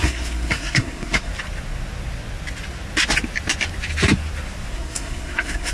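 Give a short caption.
Loose plastic Lego pieces clicking and rattling as they are handled and sorted.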